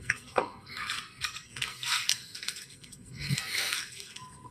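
Smartphone retail box being opened and its packaging handled: rustling and scraping of cardboard and plastic wrap, with a few light clicks.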